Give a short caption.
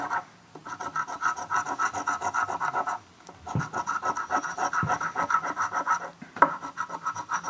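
A coin scratching the coating off a Texas Lottery Money Multiplier scratch-off ticket on a tabletop.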